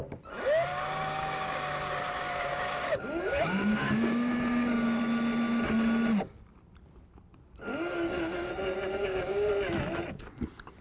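Cordless drill spinning an ear of corn on the cob against the eater's mouth, its motor whining loudly in three runs of a few seconds each. Each run rises in pitch as the drill spins up, holds steady, then cuts off, and it starts up again right at the end.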